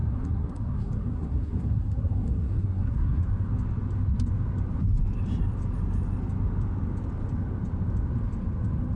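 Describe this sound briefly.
Steady road and engine noise of a car driving at highway speed, heard from inside the cabin.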